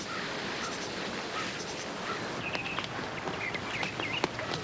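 Outdoor ambience: a steady background hiss with small birds chirping in the second half and a few footsteps.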